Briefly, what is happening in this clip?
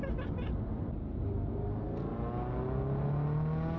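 Turbocharged Scion FR-S's 2.0-litre flat-four engine revving under load.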